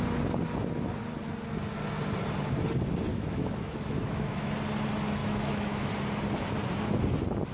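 Open-top city bus running through traffic: a steady low engine hum with road noise and wind rushing over the microphone.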